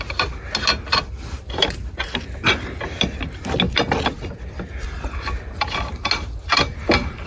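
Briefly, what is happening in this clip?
Rapid, uneven metallic ratchet-like clicking as a nut or handle is turned on the threaded tie rod of a track pin press.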